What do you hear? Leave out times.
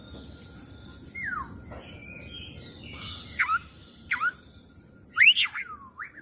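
Oriental magpie-robin singing: varied whistled phrases of rising and falling notes, delivered in bursts with short pauses between them.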